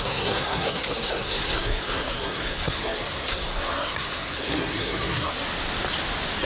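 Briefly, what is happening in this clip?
Footsteps on a forest trail littered with dry leaves, with scattered light crackles and clicks, over a steady outdoor hiss.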